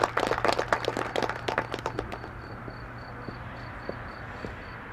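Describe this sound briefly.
A small audience applauding.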